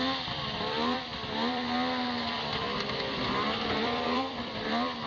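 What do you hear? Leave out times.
Yamaha 700 triple two-stroke snowmobile engine under way, the throttle opened and closed over and over so its pitch rises and falls repeatedly.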